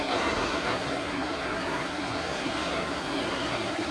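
Boeing 747-400 jet engines running at low thrust as the airliner taxis: a steady whine holding several fixed pitches over a steady rush of engine noise.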